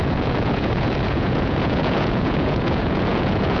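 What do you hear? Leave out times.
Yamaha Chappy 80cc two-stroke single-cylinder engine running steadily under way, its freshly rebored engine being test-ridden, with wind buffeting the microphone.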